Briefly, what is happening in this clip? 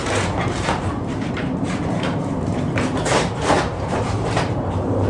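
Irregular clunks, knocks and scrapes of tools and objects being handled, set down and moved about in a garage workshop, with no power tool running.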